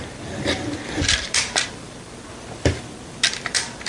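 Hard plastic parts of a Transformers Studio Series Mixmaster action figure clicking and snapping as they are moved and clipped together by hand: about eight sharp, irregular clicks.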